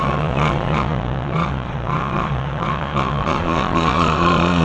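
Honda CG Fan 125's single-cylinder four-stroke engine running at low revs in slow traffic, over road and traffic noise; near the end the engine note starts to rise as it accelerates.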